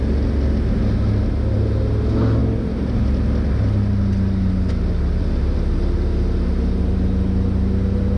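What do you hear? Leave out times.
Lamborghini Gallardo's V10 heard from inside the cabin, its note falling as the car slows.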